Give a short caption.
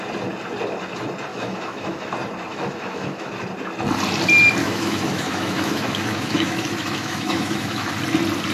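Bosch Serie 4 washing machine's control panel beeping.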